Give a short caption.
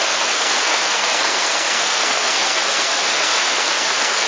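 Steady, even hiss of a camera recording underwater on the bottom of a swimming pool, with a faint hum that fades in and out.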